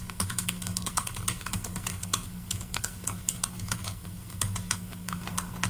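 Typing on a computer keyboard: a quick, irregular run of key clicks as a line of code is entered, over a faint steady low hum.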